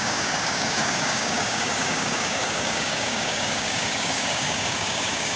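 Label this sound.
waterfall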